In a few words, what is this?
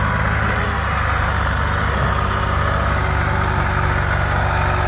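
tractor engine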